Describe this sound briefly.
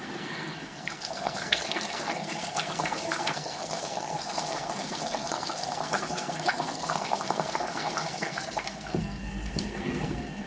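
Thick lentil curry simmering in an open steel pot on a gas burner, faint bubbling and popping as it cooks down towards creamy.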